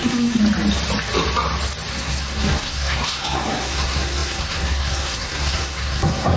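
Meat pieces frying in a steel wok over a lit gas burner: a steady sizzling hiss over the low rush of the flame.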